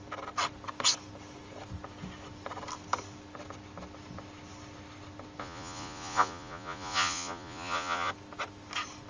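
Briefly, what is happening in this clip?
Pencil scratching across paper in many short, irregular strokes as a freehand sketch is drawn.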